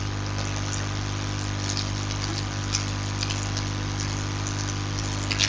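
Steady hiss with a low electrical hum underneath: the recording's background noise, with a few faint ticks.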